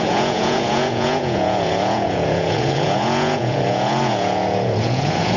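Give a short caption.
Demolition derby car's engine, heard from inside the car, revving up and falling back again and again as it accelerates and backs off.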